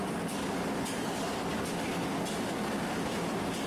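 Steady, loud roar of a commercial kitchen around a large aluminium cooking pot, with a few faint light ticks from a long ladle stirring in the pot.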